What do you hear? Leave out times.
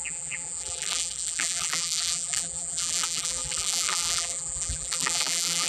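Dry sugarcane leaves and stalks rustling and crackling as a bird-net pole is pushed up through them.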